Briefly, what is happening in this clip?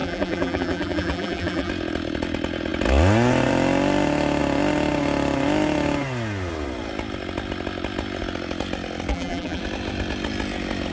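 Stihl MS880's big two-stroke chainsaw engine idling.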